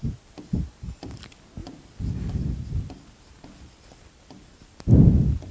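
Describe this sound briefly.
Chalk tapping and scratching on a blackboard as words are written, in a scatter of faint short clicks.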